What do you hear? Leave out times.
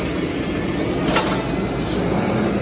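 Autocar front-loader garbage truck with an Amrep body, its engine running in a steady low rumble as it drives slowly past close by, growing slightly louder.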